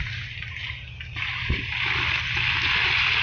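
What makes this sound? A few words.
fish splashing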